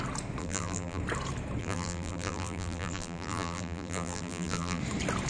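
Transformer oil trickling in two thin streams from the drain holes of an X-ray machine's high-voltage transformer tank into a bucket, with a constant patter of drops and small splashes on the oil surface.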